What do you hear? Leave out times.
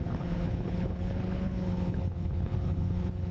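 Blade 350QX quadcopter's four brushless motors and propellers buzzing in flight, heard close up from the drone's onboard camera.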